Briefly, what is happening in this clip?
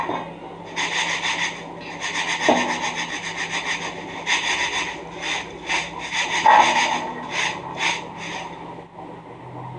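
Poha (flattened rice flakes) shaken and rubbed around a stainless steel sieve: a rhythmic rustling hiss of dry flakes against the mesh, sifting out the broken bits and dust. Two sharper knocks come through it.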